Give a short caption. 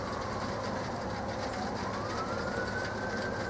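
A siren wailing.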